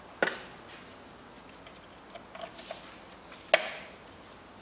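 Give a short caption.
Hands reconnecting plastic connectors, hoses and the rubber air intake duct at the throttle body of an engine bay, giving a series of separate sharp clicks and knocks.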